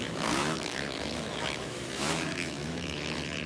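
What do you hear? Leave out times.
Several motocross bikes racing, their engines revving up and dropping off again and again as the riders accelerate and shift, the sounds of different bikes overlapping.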